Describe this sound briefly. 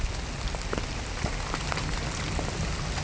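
Heavy rain, the steady hiss of drops on the pond with many sharp close drop ticks, pattering on the plastic bag covering the camera.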